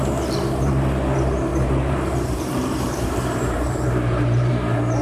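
A loud, steady low engine drone that holds one pitch throughout.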